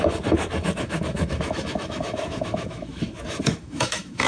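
A knife sawing back and forth through a loaf of bread, its blade rasping against a bamboo cutting-board guide: quick strokes at first, then a steadier scraping, with a few sharp knocks near the end.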